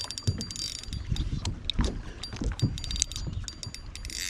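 Fishing reel and rod being worked against a hooked smallmouth bass: irregular mechanical clicks and ticks with low knocks and thumps, and a short rush of hiss near the end.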